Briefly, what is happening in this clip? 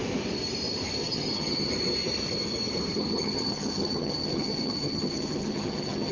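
ER9M electric multiple unit coming into the station.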